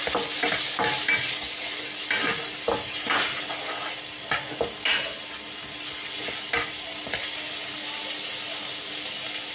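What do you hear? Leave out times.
Chopped onion and garlic sizzling in melted butter in a nonstick pan, stirred with a wooden spatula that knocks against the pan over and over.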